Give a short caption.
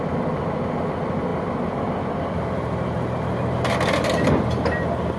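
Shantui SD22 bulldozer's diesel engine running steadily.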